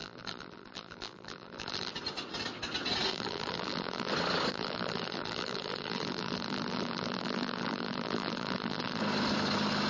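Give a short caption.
Floatplane's radial piston engine catching with uneven sputtering pops.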